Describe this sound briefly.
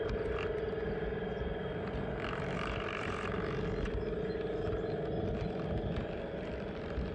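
LGB garden-railway model locomotive running.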